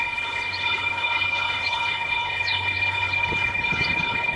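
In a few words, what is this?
crossing bell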